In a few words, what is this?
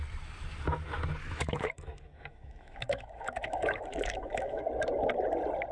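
sea waves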